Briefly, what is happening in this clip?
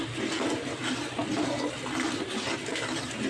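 Yellow spice mixture bubbling and frying in a wok while a metal spatula stirs it, with frequent short clicks and scrapes of the spatula against the pan.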